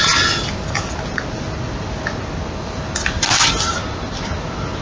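Handling noise: soft rustles and light taps as hands move about a rifle and pick up a camouflage-covered tablet case, with a louder scuffing rustle about three and a half seconds in.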